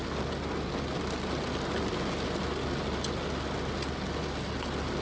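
Steady rain on a car's roof, heard from inside the cabin, over a low steady hum, with a few faint clicks in the second half.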